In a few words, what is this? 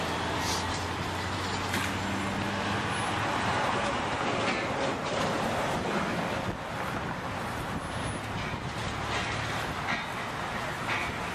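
traffic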